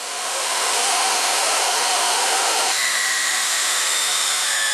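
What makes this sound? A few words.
power drill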